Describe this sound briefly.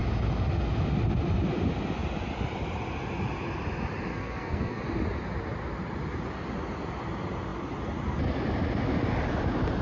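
Steady rush of water pouring over the spillway of a dam that is full to capacity, under heavy wind buffeting the microphone.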